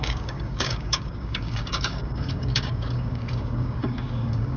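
Scattered light metallic clicks and taps of the tow-hook bolts, washers and hook being handled and fitted against the bumper mount, with a sharper click near the end, over a steady low hum.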